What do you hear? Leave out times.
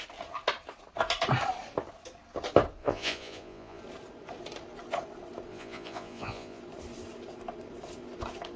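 Clicks, taps and knocks from hands and a screwdriver working on an electric scooter's plastic and metal parts.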